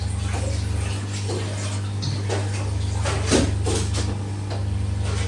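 Electric massage chair running: a steady low motor hum whose lowest part drops away about a second in and returns about two and a half seconds in, as the massage mechanism changes action. Scattered light clicks and knocks from the mechanism come through, the loudest about three and a half seconds in.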